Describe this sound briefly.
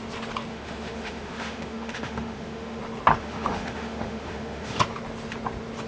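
Steady low electrical-sounding hum under quiet room tone.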